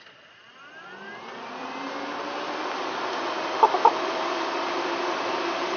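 A 12-volt electric fan of the automotive radiator-fan type is switched on. It spins up over about two seconds with a rising whine and then runs steadily with a loud whir. Two short knocks come about three and a half seconds in.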